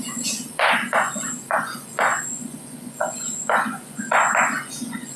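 Chalk writing on a blackboard: about ten short, faint scratches and taps, irregularly spaced, as letters are written.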